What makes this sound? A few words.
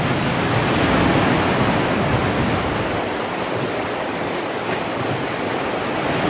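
ocean waves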